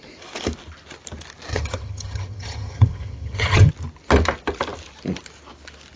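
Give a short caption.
A cardboard package being cut open with a box cutter and torn apart by hand: irregular scraping, crinkling and tearing with scattered sharp knocks.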